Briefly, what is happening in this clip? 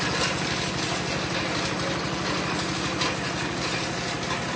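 Small engine driving a chipper that crushes biochar into small pieces: a steady engine drone at constant speed, with the crackle and rattle of charcoal lumps being broken up in the machine.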